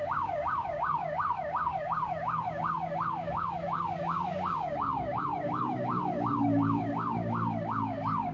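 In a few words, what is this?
siren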